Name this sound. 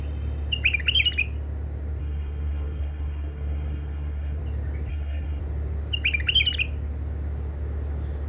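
bulbul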